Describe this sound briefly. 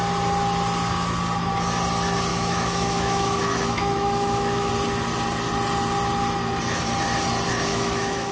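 Brown & Sharpe surface grinder running with coolant spraying onto the magnetic chuck.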